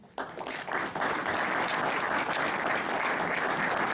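Audience applauding: clapping starts about half a second in, swells within a second and carries on steadily.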